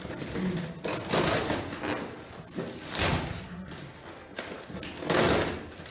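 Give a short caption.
Cardboard box being slit with a utility knife and torn open by hand.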